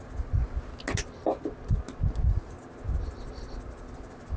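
Dried oregano and basil shaken from spice jars over a bowl of pasta salad: faint, irregular rattling ticks, with two sharp clicks a little over a second in and soft handling thuds.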